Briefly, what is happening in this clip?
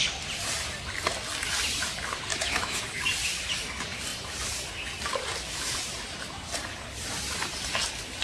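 Giant pandas crunching and snapping bamboo shoots, a steady run of short cracks and chewing clicks, with several short high chirps standing out.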